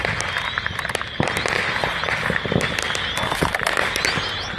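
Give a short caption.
Home fireworks and firecrackers going off all around: a scattered, irregular run of pops and bangs.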